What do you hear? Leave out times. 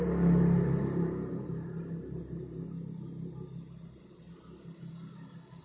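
Syma S107 micro RC helicopter in flight.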